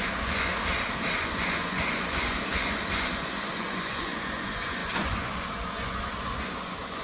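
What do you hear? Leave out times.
Steam locomotive Clan Line, a Bulleid Merchant Navy class Pacific, hissing steam steadily, the hiss slowly fading.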